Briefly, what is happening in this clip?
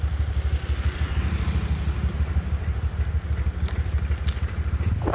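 Motorcycle engine running steadily while riding along a street, heard from on the bike.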